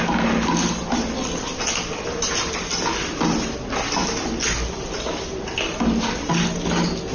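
Close-miked eating sounds of rice and fish curry being chewed: irregular wet mouth smacks and clicks, several a second.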